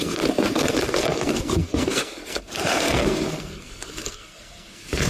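Packaging and small hardware being handled: dense rustling and clicking for about three seconds, then quieter, with one more short rustle near the end.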